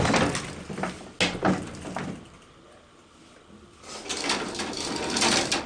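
Clicks and knocks from handling a metal elevator gate in a small cab, a short lull, then the gate rattling as it slides open.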